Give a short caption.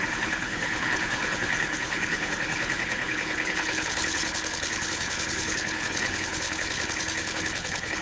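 Tractor engine running steadily, its tone shifting a few times.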